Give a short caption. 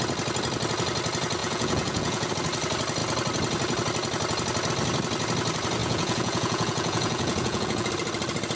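Engine of a bangka (wooden outrigger fishing boat) running steadily under way, a loud, fast-pulsing mechanical drone.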